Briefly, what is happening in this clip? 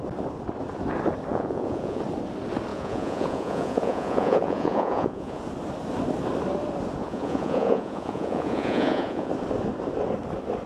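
Wind rushing over an action camera's microphone while riding fast down a groomed ski run, mixed with the rough hiss and scrape of edges on snow that swells with each turn.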